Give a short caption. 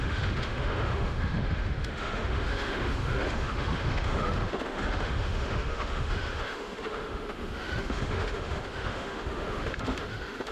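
Wind buffeting the action-camera microphone while a mountain bike descends dirt singletrack, tyres rumbling and the bike rattling with many small knocks over rough ground.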